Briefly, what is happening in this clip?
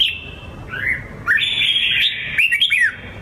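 Caged red-whiskered bulbul singing.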